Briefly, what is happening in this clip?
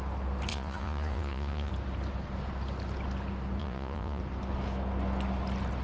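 Kayak paddling: water dripping and trickling off the paddle and lapping at the hull, with scattered small drips and ticks over a steady low rumble.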